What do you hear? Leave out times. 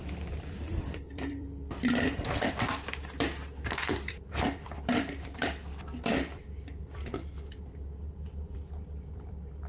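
Gas stove burner lit with a sudden loud click.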